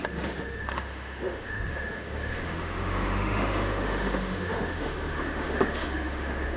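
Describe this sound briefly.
A motor vehicle's engine running close by.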